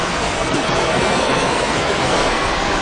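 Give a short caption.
Steady rushing noise of sea surf and wind.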